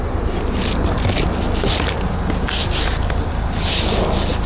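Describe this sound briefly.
A cardboard shoebox and tissue paper being handled: scattered rustling, scraping and a few light knocks over a steady low rumble.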